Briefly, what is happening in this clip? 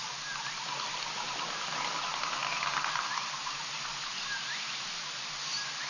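Outdoor bush ambience: birds call in short, repeated chirps.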